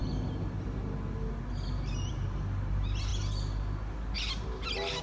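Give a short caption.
Birds calling.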